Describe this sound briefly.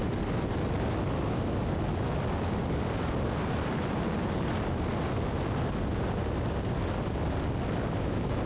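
Wind rushing hard over a motorcycle-mounted camera's microphone at highway speed.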